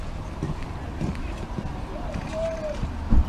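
Footsteps on a pavement over a steady low street rumble, with one much louder knock about three seconds in.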